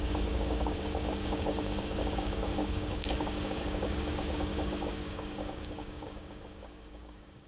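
A steady low machine hum with a few held tones over a low rumble, fading away over the last three seconds, with a single sharp click about three seconds in.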